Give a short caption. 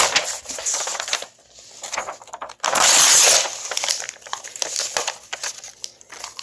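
A sheet of printed paper crinkling and tearing in several loud bursts, with quieter rustling and chewing between as the paper is eaten.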